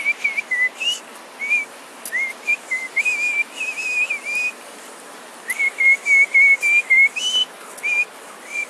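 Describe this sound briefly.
A person whistling a tune in short, quick notes, in runs with brief pauses, over a steady background hiss.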